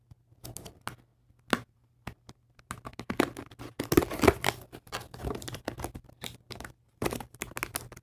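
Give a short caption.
Toy packaging being torn and crinkled open by hand.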